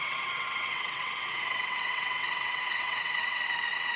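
Food processor motor running steadily with a high whine, its blade mixing a thick paste of ground walnuts, sugar, baking soda and eggs.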